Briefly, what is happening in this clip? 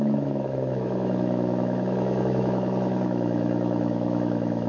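BMW 135i's turbocharged inline-six cold-starting through a REMUS quad-tip exhaust.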